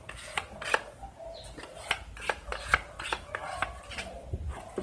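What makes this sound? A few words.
handling noise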